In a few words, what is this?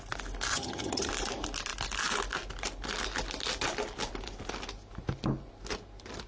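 card pack wrapper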